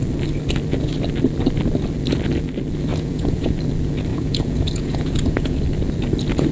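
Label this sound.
chewing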